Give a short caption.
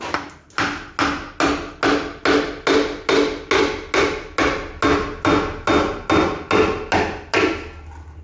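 Hammer blows on the cast-iron front end of a Dodge 5.9 Magnum V8.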